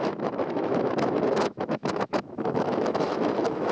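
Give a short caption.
Wind buffeting the camera's microphone: a loud, uneven rushing that rises and falls in gusts.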